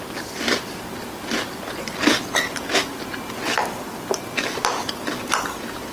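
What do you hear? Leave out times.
Close-miked mouth sounds of eating ice cream with crunchy mix-ins: irregular chewing and crunching, with a metal spoon scooping in a plastic bowl.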